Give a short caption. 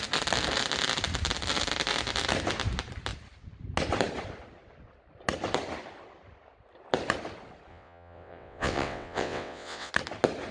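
Fireworks going off: a dense, unbroken crackle of many rapid pops.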